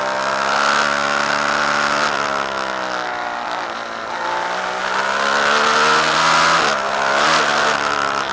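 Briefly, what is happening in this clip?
Onboard sound of a 1970 Ferrari 312B's three-litre flat-12 racing engine, revving up and down as the car accelerates, brakes and changes gear through a run of slow corners.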